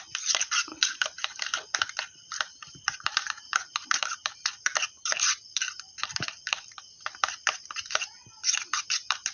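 Metal spoon beating eggs in a steel tumbler, clinking rapidly against its sides, with a brief pause near the end.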